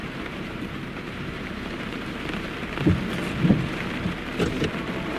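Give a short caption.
Heavy downpour: a steady hiss of rain falling on the road and surroundings, broken by a few short low thumps.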